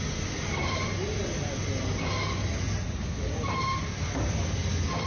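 Single-colour reel-to-reel flexographic printing machine running, a steady mechanical hum with a short squeak repeating about every second and a half as the paper web moves over the rollers.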